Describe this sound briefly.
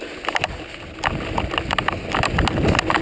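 Mountain bike riding downhill over snow and then gravel: tyres crunching, the frame and parts rattling with frequent sharp clicks and knocks over bumps, and gusts of wind rumbling on the microphone.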